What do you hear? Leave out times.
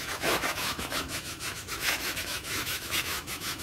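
Blue shop paper towel rubbed over a wet oil-painted stretched canvas to blend the paint.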